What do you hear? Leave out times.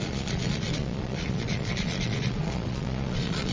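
Black Sharpie marker scratching faintly on paper in repeated short strokes as it fills in a solid black area.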